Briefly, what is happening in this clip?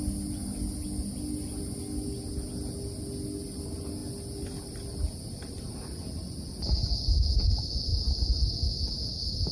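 Forest insect chorus.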